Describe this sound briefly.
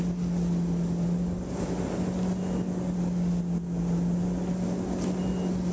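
Ski boat's inboard engine opening up hard from idle to pull a water skier out of the water.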